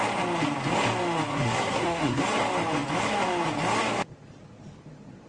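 Mixer grinder motor whirring loudly as its stainless steel jar grinds instant coffee, sugar and ice cubes, the pitch dipping and recovering over and over under the load. It cuts off abruptly about four seconds in.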